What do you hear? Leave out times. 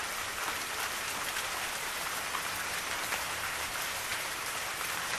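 Steady rain, an even hiss dotted with many small raindrop ticks.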